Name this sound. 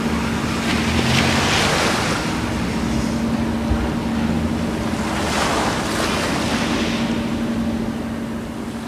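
waves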